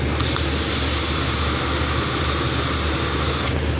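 A long draw on an Eleaf iStick TC200W box mod: a steady hiss of air pulled through the atomizer as its 0.58-ohm coil fires, starting about half a second in and stopping just before the end, with a light click near its start.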